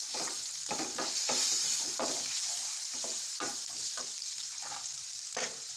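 Chopped onion and ground spices sizzling in hot oil in a non-stick frying pan, with a flat spatula scraping and stirring them in quick repeated strokes; one sharper scrape about five and a half seconds in.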